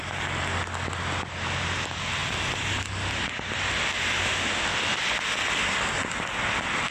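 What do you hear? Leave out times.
Heavy rain pouring onto a paved road and gutter, a dense steady hiss scattered with sharp ticks and knocks.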